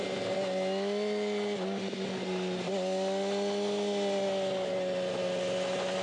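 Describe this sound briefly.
2004 Yamaha R1's inline-four engine pulling on the road.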